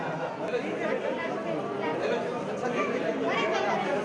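Several people talking at once, overlapping voices in a dense chatter with no single clear speaker.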